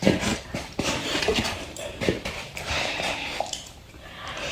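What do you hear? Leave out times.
Slurping and chewing instant cup noodles, with chopsticks clicking and scraping against the cup; a few sharper clicks.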